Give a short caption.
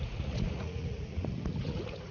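Shallow sea water lapping and sloshing, with wind buffeting the microphone as a low rumble.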